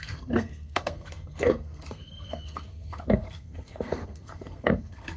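A pig eating feed from a concrete trough, making short, irregular mouth noises about once a second.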